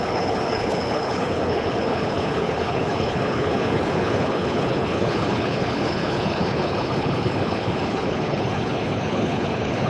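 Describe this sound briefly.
Shinkansen bullet train pulling into the station, its cars sliding past with a steady loud rush of wheels and air.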